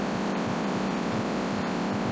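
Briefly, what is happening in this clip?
Laminar flow hood blower running, a steady hum and hiss of air forced through its filter, with a few faint scattered ticks.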